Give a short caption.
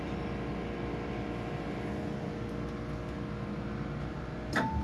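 Interior of an MTR M-Train running.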